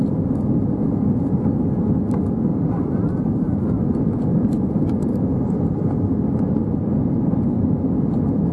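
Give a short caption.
Steady cabin noise inside an Airbus A320-232 in flight, heard from a window seat over the wing. A constant rush of air mixes with the low hum of its IAE V2500 engines.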